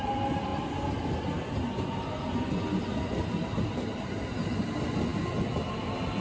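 JR West electric commuter train moving through the station, its electric motor whine rising in pitch through the first second or so as it gathers speed, over a steady rumble and clatter of wheels on rail.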